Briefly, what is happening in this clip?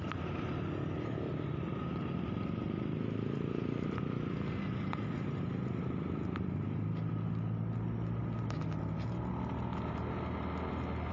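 Motorcycle engine running while riding, mixed with road and wind noise and passing traffic.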